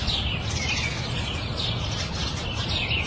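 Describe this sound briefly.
Birds chirping: many short, falling chirps over a steady low background rumble, a birdsong ambience for an outdoor scene.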